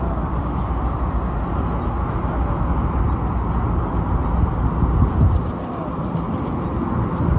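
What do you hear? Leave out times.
Steady open-air noise of wind on the microphone and traffic on a highway beside the railway.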